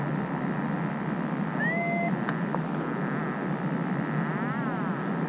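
Steady rush of airflow on the microphone of a paraglider in flight low over the ground. A short whistle-like tone, rising and then held, sounds about halfway through.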